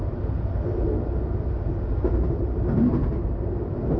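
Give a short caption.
Silver Fern diesel railcar under way, heard from the driver's cab: a steady engine drone mixed with wheel-on-rail noise and a few sharp clicks.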